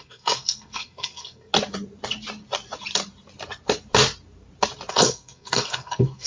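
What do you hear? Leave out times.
Irregular clicks, scratches and crinkling rustles of things being handled at close range, in clusters separated by short pauses.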